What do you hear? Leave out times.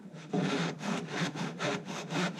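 Handsaw cutting through a painted wooden board in quick back-and-forth strokes.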